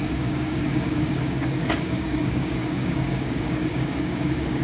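Chicken and tomato curry simmering in a stainless steel pan on a gas burner, over a steady low hum, with one light tap about two seconds in.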